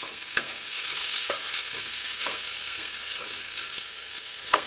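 Minced pork and sliced onion sizzling in a nonstick pan while a wooden spatula stirs them, scraping and tapping against the pan at irregular intervals, with the loudest knock near the end.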